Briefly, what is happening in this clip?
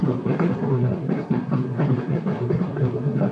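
Fireworks display heard from a distance: many rapid, overlapping booms and crackles of bursting shells merging into a steady rumble.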